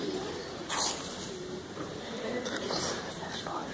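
Low murmur of audience voices chatting while waiting, with a sharp click about a second in.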